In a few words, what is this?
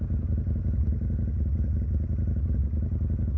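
motorcycle engine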